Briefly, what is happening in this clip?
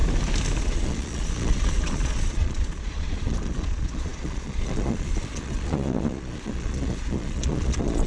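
Wind rushing over the microphone of a mountain bike riding fast down a dry dirt trail. Tyres rumble over the ground throughout, with frequent short knocks and rattles from the bike.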